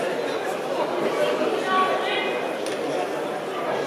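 Indistinct chatter of many voices echoing in a large hall.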